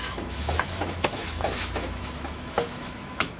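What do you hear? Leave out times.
Chinese cleaver chopping braised goose on a thick round chopping block: sharp, irregularly spaced chops.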